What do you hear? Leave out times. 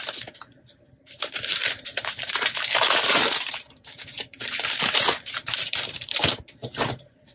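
Clear plastic pen wrapping crinkling and a paper sleeve rustling as a set of pens is unwrapped by hand.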